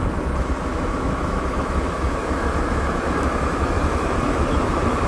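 Steady rushing wind and road noise from a vehicle moving along a paved road, with a faint steady hum.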